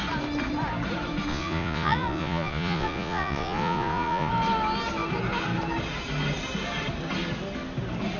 Londres, Royaume-Uni - HipHop
A hip hop dancer in front of National Gallery, London, Zoom H6
UK